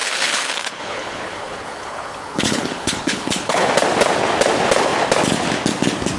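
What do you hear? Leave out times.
Fireworks display of category 2 and 3 consumer fireworks: repeated bangs and crackling.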